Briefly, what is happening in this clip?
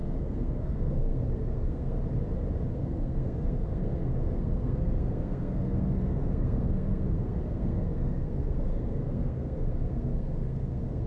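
Renault Zoe electric car driving along a road: a steady low rumble of tyres and wind, with no engine note.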